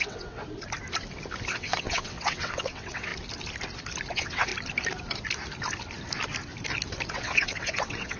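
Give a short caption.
Water sloshing and splashing in a metal basin as hands rub and rinse raw chicken pieces, with many small quick splashes and drips.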